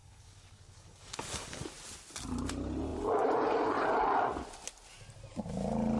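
African elephants giving two long, loud calls, the first from about two seconds in and the second near the end, after a few sharp cracks. They are the distress calls around an elephant calf that has become separated from its mother and is upset.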